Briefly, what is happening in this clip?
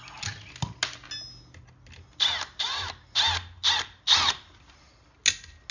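Small metal parts clicking and clinking as the screws supplied with a GFCI outlet are removed and handled.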